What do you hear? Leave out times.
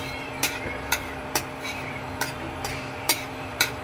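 A spatula knocking and scraping in a metal kadai as dried red chillies are turned in a little hot oil: a few sharp knocks early.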